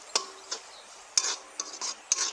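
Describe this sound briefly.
A steel ladle scraping and clinking against a steel kadai while stir-frying onions, ginger, garlic and green chillies. The strokes are short and irregular.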